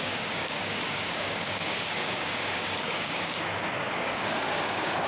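Floodwater rushing through a street, a steady wash of running water that grows louder about four and a half seconds in.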